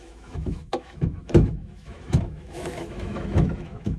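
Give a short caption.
A chair being handled, turned upside down and set into place.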